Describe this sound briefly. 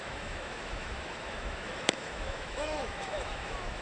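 Steady murmur of a ballpark crowd.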